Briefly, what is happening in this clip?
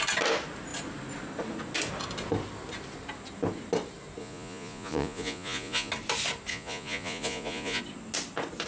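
Irregular clicks and clinks of small metal parts being handled and set down on a hard tabletop while an old circular saw is taken apart.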